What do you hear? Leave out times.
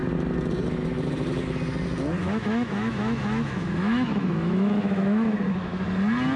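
Ski-Doo race snowmobile's two-stroke engine under way, revving up and down again and again as the throttle is worked.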